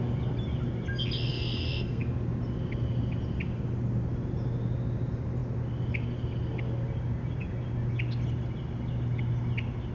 Greentree Park, Kirkwood, Missouri, USA - Greentree Park Red-winged Blackbirds
Sounds of spring with calls of red-winged blackbirds at dusk in this wetland park. Also the sounds of other birds, chorus frogs and power substation.